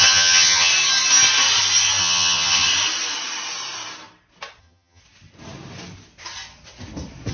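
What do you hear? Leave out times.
A power tool cutting.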